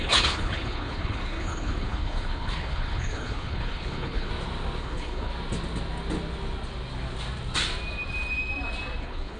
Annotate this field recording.
Traditional markets, Preparing for rest